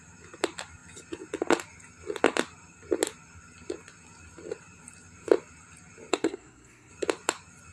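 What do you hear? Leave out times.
Someone biting and chewing pieces of slate stone.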